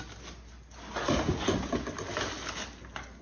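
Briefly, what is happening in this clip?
Cardboard packaging and plastic wrap rustling, with scattered light knocks, as a plastic-wrapped hard-anodized frying pan and its cardboard insert are lifted out of the cookware box.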